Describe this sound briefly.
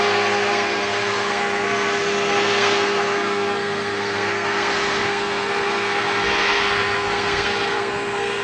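Powered parachute's engine and propeller running steadily as the craft climbs away overhead, slowly getting fainter with distance.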